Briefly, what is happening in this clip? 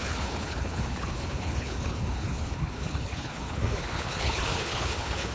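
Sea and wind at the shore: a steady rushing noise of small waves washing against rocks, with a gusty low rumble of wind.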